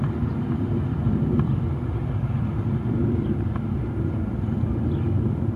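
Distant freight train rolling past, a steady low rumble that carries across open fields.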